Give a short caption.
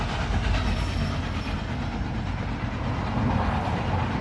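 Passenger cars of a steam-hauled excursion train rolling past close below, a steady rumble with wheel clatter on the rails.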